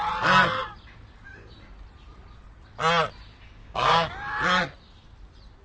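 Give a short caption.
Geese honking and cackling in irregular clusters of short, loud calls, often overlapping.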